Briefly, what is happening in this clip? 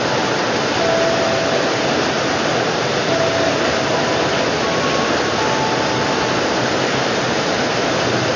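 Heavy rain pouring down steadily, mixed with the low rumble of a CC201 diesel-electric locomotive and its passenger coaches rolling slowly through a station on wet track. Short faint squealing tones come and go.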